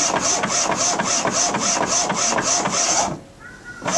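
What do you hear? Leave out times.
Epson inkjet printer printing a picture.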